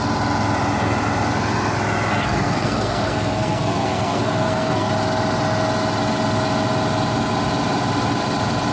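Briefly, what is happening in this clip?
Tipper truck's diesel engine running steadily while it powers the hydraulic hoist raising the tipping body to dump a load of soil.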